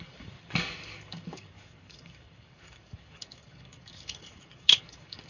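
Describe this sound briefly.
Hands handling wet raw fish in a plastic basket: scattered soft clicks and rustles.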